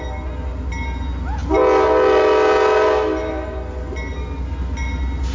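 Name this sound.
train horn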